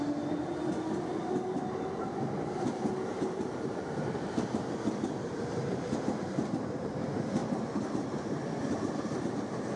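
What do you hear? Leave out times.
JR East E231-500 series electric train pulling out and accelerating past.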